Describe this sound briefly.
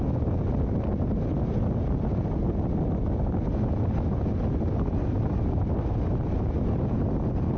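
Steady rush of wind on the microphone mixed with road noise from a moving car, low and even throughout with no breaks.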